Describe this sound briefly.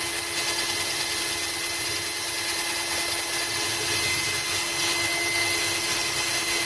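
Cordless drill running at a steady speed, a core bit grinding into a glass bottle under a trickle of hose water, with a constant whine.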